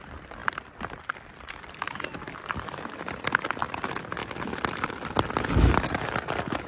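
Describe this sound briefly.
Rain falling steadily, with many individual drops ticking sharply on a nearby surface.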